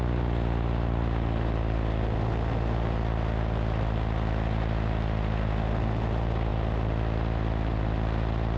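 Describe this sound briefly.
Paramotor engine and propeller running steadily as the powered paraglider flies low toward the landing field.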